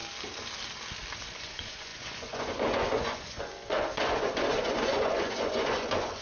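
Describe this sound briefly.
Egg-battered chicken cutlets sizzling in olive oil in a skillet.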